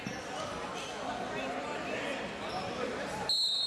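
Spectators talking and calling out in a gym, then near the end a referee's whistle blast: one loud, steady high note about half a second long.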